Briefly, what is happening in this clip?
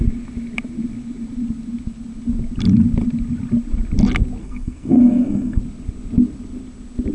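Underwater sound picked up by a snorkeler's camera below the surface: muffled moving water over a steady low hum, broken by irregular sharp clicks and knocks.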